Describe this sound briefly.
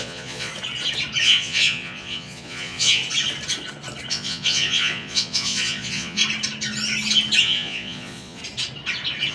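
Pet budgerigars chattering: a continuous stream of short, high chirps and calls.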